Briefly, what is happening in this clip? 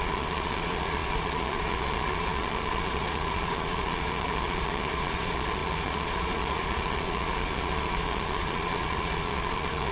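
Detroit DD15 14.8-litre inline-six diesel engine running steadily at an even speed on a test stand, with no revving.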